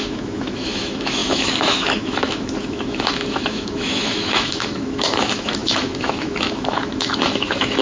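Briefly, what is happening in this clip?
Close-up biting and chewing of a crispy Popeyes fried chicken leg, the breading crunching in many sharp, irregular crackles, over a faint steady hum.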